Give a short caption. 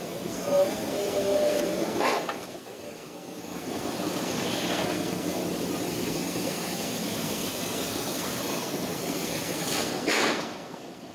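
Steady mechanical hum of running heavy machinery, with a few sharp knocks spread through.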